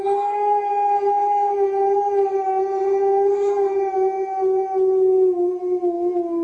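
A husky howling one long, steady note that slides up in pitch at the start and dips slightly lower near the end.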